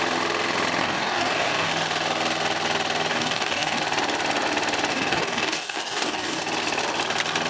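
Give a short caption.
Craftsman walk-behind lawn mower's small petrol engine running steadily while cutting grass.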